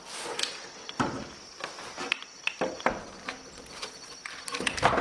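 A door knocking shut, followed by footsteps and scattered knocks and scrapes of moving around a room, busiest near the end.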